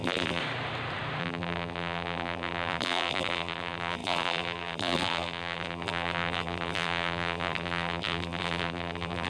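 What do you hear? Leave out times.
A tape-wrapped plastic parcel being opened by hand: a steady crinkling hiss of plastic and tape handling.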